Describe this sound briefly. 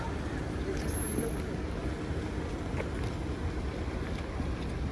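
A motor vehicle passes close by over a steady hum of town traffic.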